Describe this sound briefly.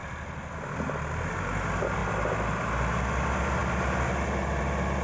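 Massey Ferguson 385 tractor's four-cylinder diesel engine working hard under load as it strains to pull a stuck, heavily loaded sugarcane trolley.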